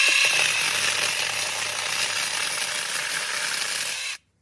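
Cordless drill driving a chainsaw attachment, its Oregon bar and chain cutting through a wooden batten. The sawing runs steadily and stops suddenly a little over four seconds in.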